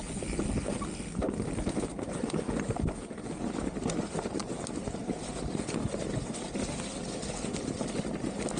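Specialized Turbo Levo electric mountain bike riding fast over a rooty dirt trail: a steady rumble of knobby tyres on dirt with frequent sharp clacks and rattles as the bike bounces over roots.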